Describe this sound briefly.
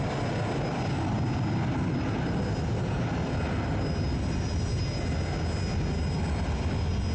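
Gulfstream business jet's twin rear-mounted jet engines running at taxi, a steady rumble under a high whine.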